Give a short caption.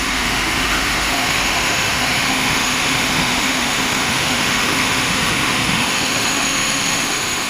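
Electric food processor motor running at full speed, its blade chopping garlic, parmesan, basil, olive oil and anchovies into a thick Caesar dressing. Steady loud whirring with a high whine.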